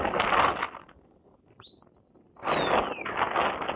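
A sheepdog handler's whistle command: one long held whistled note that falls away at its end, given about two seconds in. A loud rushing noise fills the first second and the last second or so.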